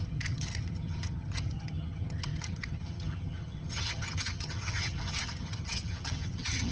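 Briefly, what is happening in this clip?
Scissors snipping through banana leaves, a run of short crisp cuts and clicks, with the crinkle of the stiff leaves being handled.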